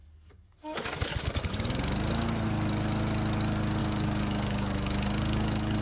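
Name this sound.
lawn mower engine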